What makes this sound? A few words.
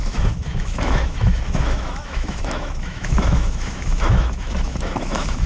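mountain bike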